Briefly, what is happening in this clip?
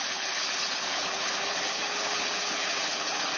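Krone BiG X 1180 self-propelled forage harvester chopping maize, with a New Holland T7 tractor hauling the trailer alongside.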